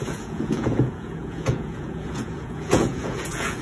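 Handling noise as a patient's bent leg is worked on a treatment table: a sharp click right at the start, then soft rustles of clothing and padding and a muffled knock about three seconds in.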